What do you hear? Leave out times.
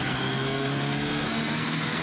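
Toyota 86's 2.0-litre flat-four boxer engine, breathing through a cat-back exhaust, on a full-throttle dyno power run. It runs at low steady revs.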